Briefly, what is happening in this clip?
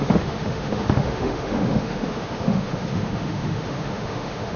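Thunderstorm: steady heavy rain with several sudden cracks of thunder.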